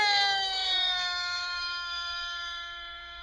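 Two-stroke glow engines of F3D pylon-racing model planes running flat out, a high multi-toned whine. The pitch drops over the first second or so as a plane passes, then holds steady and slowly fades.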